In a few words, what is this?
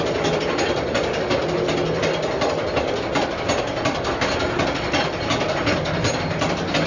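rail vehicle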